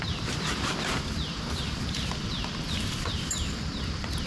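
Steady rain with scattered drops tapping on a tent, and a repeated short falling chirp from a small animal, about three a second.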